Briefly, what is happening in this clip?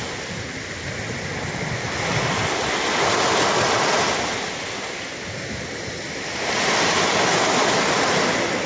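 Small sea waves breaking and washing up a stony shore.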